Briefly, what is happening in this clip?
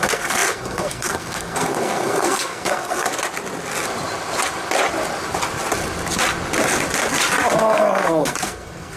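Skateboard flatland tricks on concrete: repeated sharp pops of the tail, clacks of the board landing and wheels rolling.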